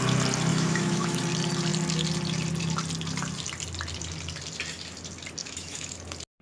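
Hot oil sizzling and crackling in a steel kadai as a fried fish is lifted out and the oil keeps bubbling. It cuts off abruptly near the end.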